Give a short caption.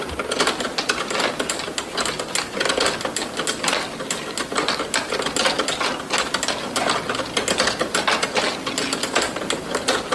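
A bicycle's chain and sprockets turning slowly, making a dense, fast, irregular clicking and rattling.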